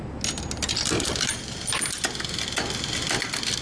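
Cavalier 96 Coke machine's coin changer taking a quarter and paying out change: a run of metallic clicks and coin clinks as the quarter drops through and the motor-driven cam shoots out three nickels.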